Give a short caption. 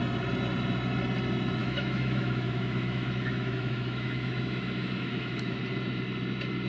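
John Deere tractor's diesel engine running steadily under load while plowing in wet ground. The sound gradually eases a little.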